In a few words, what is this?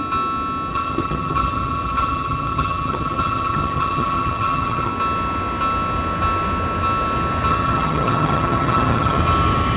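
crossing bell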